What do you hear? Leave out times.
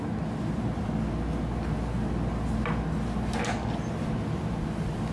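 Light clinks of small glass perfume-oil bottles knocking together as a filled bottle is handled and set down among the others.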